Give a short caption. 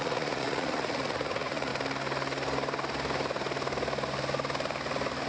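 Police turbine helicopter touching down and sitting on its skids with the main rotor still turning: a steady rapid rotor thrum over a constant engine hum.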